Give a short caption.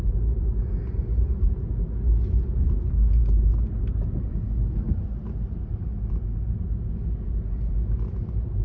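Steady low rumble of a car driving on wet city streets, heard from inside the cabin: engine and tyre road noise, with a few faint ticks.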